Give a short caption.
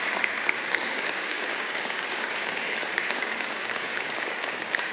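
Congregation applauding in a church.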